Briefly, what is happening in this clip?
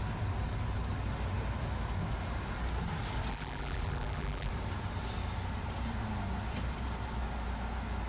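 Steady low rumble of road and engine noise inside the cabin of a moving passenger van.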